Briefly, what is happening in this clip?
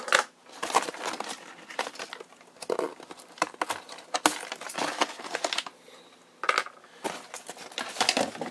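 Hard plastic toy parts of a chrome-plated gold Tomica Drive Head transforming robot clicking and clattering as they are pulled apart one by one and set down, with irregular sharp clicks and knocks throughout.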